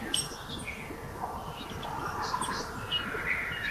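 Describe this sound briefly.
Dusk bush field recording.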